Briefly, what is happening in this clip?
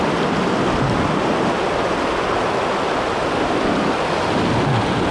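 Spillway rapids: fast water rushing and churning over rocks, a steady, loud rushing noise.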